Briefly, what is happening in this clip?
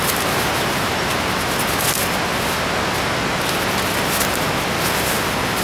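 Heavy rain falling steadily on the forest: a constant even hiss, with scattered sharp ticks a few times over.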